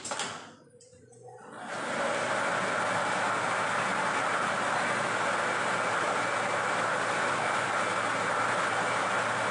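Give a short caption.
Air-mix lottery ball machine running.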